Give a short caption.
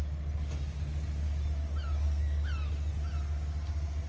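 Steady low rumble.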